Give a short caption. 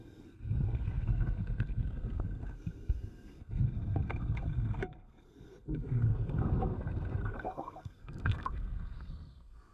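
Scuba diver breathing through a regulator underwater.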